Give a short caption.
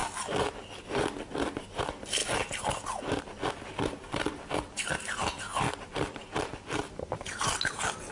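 Thin ice being bitten and chewed in quick, continuous crunches.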